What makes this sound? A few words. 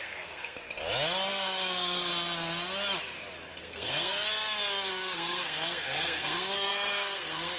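chainsaw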